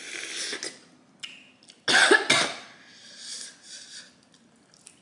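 A woman slurps juice from a spicy crawfish at the start, then coughs loudly about two seconds in, followed by softer breathy noises.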